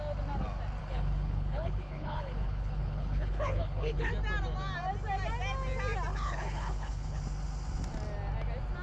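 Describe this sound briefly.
A parasail boat's engine runs steadily.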